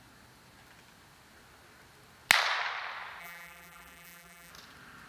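A single gunshot about halfway through, sharp and loud, its echo dying away over a second or more. It is a shot fired from the field to mark a throw for a retrieving dog.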